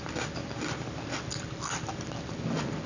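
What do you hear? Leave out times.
Close-miked eating sounds: chewing and wet lip smacks on a mouthful of pulao and curry eaten by hand, in scattered sharp clicks.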